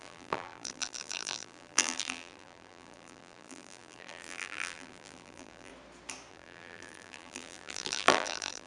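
Needle-nose pliers clicking and scraping against the metal frame of a Lionel #8E toy train motor as old wires are worked loose from its reversing unit. The clicks are scattered and sharp, with a cluster near the start, a single strong click about two seconds in, and another cluster near the end.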